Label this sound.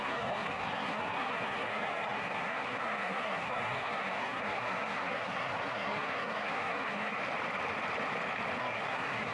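stream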